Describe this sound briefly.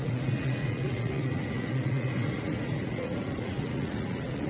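Multi-spindle CNC wood drilling, milling and mortising machine running.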